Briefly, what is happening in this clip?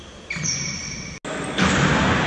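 A futsal ball thumping off feet and the wooden floor, with several short, high sneaker squeaks on the court.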